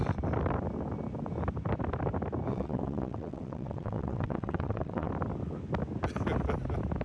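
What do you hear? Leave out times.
Wind buffeting the microphone of a camera fixed to a SlingShot ride capsule as it swings high in the air: a loud, steady rush broken by many small pops.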